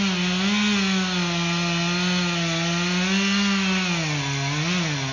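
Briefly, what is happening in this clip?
Two-stroke chainsaw running at high revs through a felling cut, its pitch rising and falling as it bogs under load and recovers.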